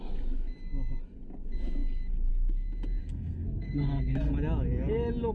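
Steady low rumble of a car driving, heard inside the cabin. A man starts talking over it about three and a half seconds in.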